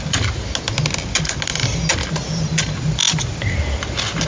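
Bead-filled slime being kneaded and squeezed by hand: irregular sharp clicks and pops, with one slightly longer crackle a little past the middle.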